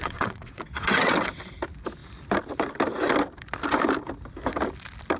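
Handling sounds from a plastic tool case as a cooling-system pressure tester's hand pump and hose are lifted out: irregular clicks and knocks of plastic and metal parts, with a louder rustling scrape about a second in.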